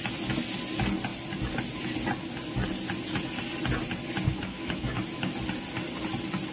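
Motorised treadmill running with a steady hum, with quick light ticks on the moving belt as a cat walks on it. The sound cuts off suddenly near the end.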